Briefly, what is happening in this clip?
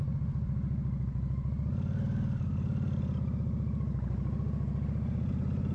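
Motorcycle engine heard from the rider's position, revving up and easing off several times as it rides along, its pitch rising and falling with the throttle and gears.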